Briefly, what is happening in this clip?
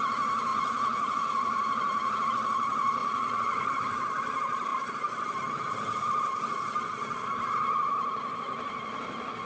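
Milling cutter machining a Grade 5 titanium bar.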